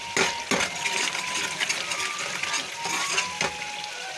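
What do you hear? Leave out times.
Spice masala frying in oil in a pot, sizzling.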